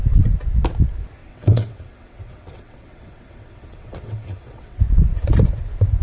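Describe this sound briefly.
Hands packing a small cardboard box: cellophane-sleeved sticker sheets and snack packets crinkling and rustling, with scattered sharp taps and clicks as items are set down. Recurring low bumps of hands and box against the table.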